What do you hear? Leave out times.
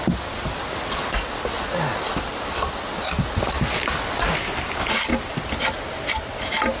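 Wood being worked by hand.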